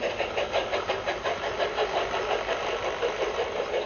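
Steam locomotive chuffing, a quick even run of puffs about five a second, for a small tank engine on the move.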